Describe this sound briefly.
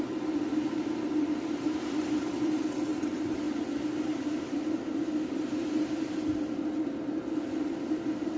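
Electric fan running with a steady hum, under a soft hiss as caustic soda is poured into a tray of hot water and dissolves.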